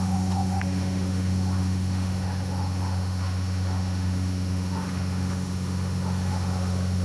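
Bees foraging at flowers, making a steady, low buzzing hum.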